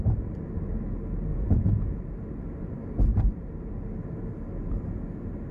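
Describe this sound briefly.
Steady road and engine noise inside a moving car's cabin at highway speed.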